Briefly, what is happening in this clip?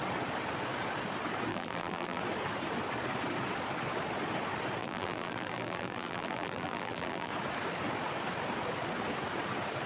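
Steady rush of a shallow, rocky river flowing over and between stones.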